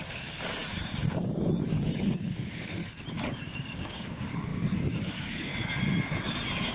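R/C monster trucks running on a dirt track: the electric motors and gears of the scale trucks whine, with a wavering high whine in the second half over a steady low rumble.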